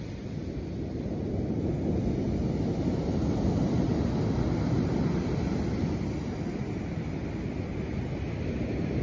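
Heavy surf breaking on a shingle beach: a steady low rush that swells about one and a half seconds in, eases, and builds again near the end, with wind buffeting the microphone.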